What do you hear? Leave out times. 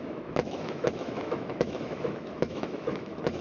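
Fireworks going off all around.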